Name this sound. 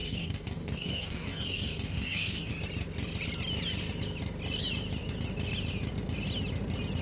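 engine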